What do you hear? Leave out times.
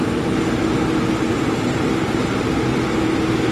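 Claas Lexion 560 Terra-Trac combine harvester running under load while threshing barley: a steady machine hum with a steady whine.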